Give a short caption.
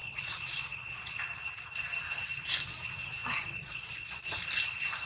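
Steady, high-pitched insect chirring holding two pitches.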